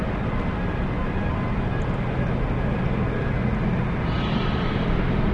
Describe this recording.
Dunkerque, Digue du Braek, opposite the Arcelor coking plant and oxygen steel plant. 2 x Behringer B2 Pro, EMU 1616m.